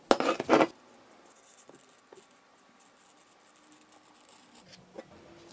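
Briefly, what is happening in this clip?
Steel axe head clinking and clattering against the workbench as it is handled.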